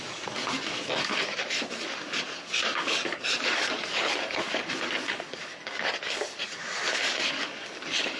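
Cardstock rustling and scraping in short, irregular bits as its score lines are rounded by hand rather than creased.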